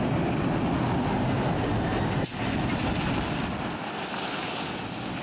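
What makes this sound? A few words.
fire engine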